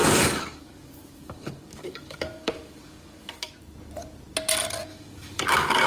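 Electric mini food chopper running as it grinds fresh sweet corn kernels in its stainless steel bowl, then cutting off about half a second in. Light clicks and metallic clinks follow as the lid comes off and the bowl and blade are handled.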